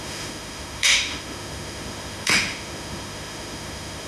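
Two sharp clicks, about a second and a half apart, each dying away quickly, over faint room tone.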